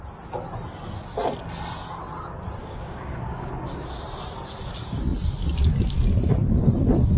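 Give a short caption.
Aerosol spray-paint can hissing as it lays down a line of paint, in long sprays broken by about seven brief pauses.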